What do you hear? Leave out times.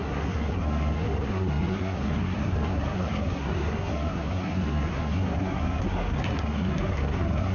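Steady low drone of machinery running, loud and unchanging, with a few light clicks over it.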